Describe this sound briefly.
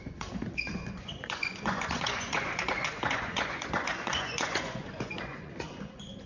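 Badminton play in a sports hall: sharp racket strikes on the shuttlecock, footfalls and short high shoe squeaks on the court floor, echoing in the hall with background voices.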